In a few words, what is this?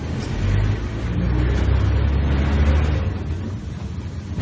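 tram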